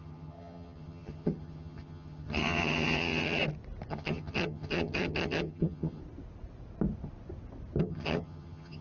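Cordless drill-driver driving a screw through a metal hinge: the motor runs steadily for about a second, then comes in a quick string of short bursts as the screw is snugged down, with a few more short bursts near the end.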